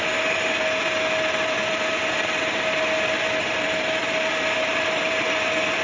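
Steady whine of an aircraft turbine over an even rushing hiss, one held tone throughout, cutting off abruptly at the end.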